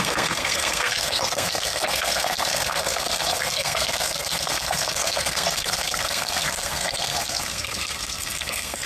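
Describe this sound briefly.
Fish pieces frying in hot oil in a wok: a steady, dense crackling sizzle as a wooden spoon ladles the oil over them.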